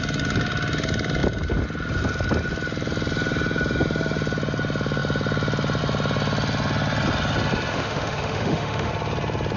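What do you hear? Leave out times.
Two-wheel walking tractor's single-cylinder diesel engine running steadily under load as it pulls a trailer of rice sacks through mud, with a knocking beat.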